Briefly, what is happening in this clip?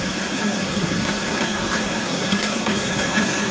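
OO gauge model Class 37 locomotive running with its train of wagons: a steady whirr from the small electric motor and gears.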